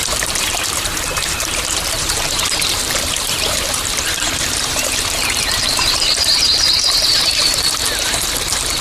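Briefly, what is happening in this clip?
Small forest stream trickling and splashing steadily over rocks, with birds singing.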